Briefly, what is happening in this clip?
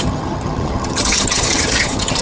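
Foil trading-card pack wrappers crinkling and tearing as packs are opened by hand. The sound is faint and comes in short irregular bursts.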